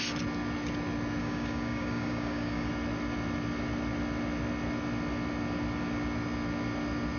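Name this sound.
spray bottle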